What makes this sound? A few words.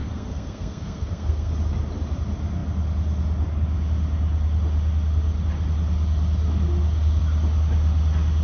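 train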